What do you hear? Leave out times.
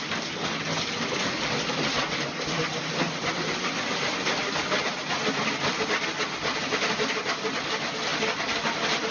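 Slat mill dog treadmill clattering steadily as a Staffordshire Bull Terrier runs on it: a fast, continuous rattle of the slats rolling over, with the dog's paws striking them.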